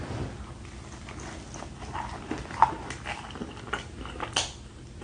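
Close-miked mouth sounds of a person biting and chewing a Popeyes biscuit topped with hot sauce: scattered short wet clicks and smacks, with a couple of sharper ones about two and a half and four and a half seconds in.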